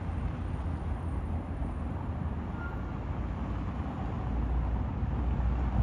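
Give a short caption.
Road traffic on a city street.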